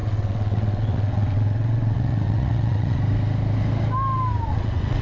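Motorcycle engine running at a steady cruise, a low even hum heard from the rider's position. A brief falling whistle-like tone sounds about four and a half seconds in.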